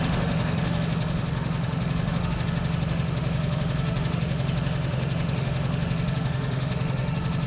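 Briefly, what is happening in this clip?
Outboard motor running steadily at low speed, a continuous low drone.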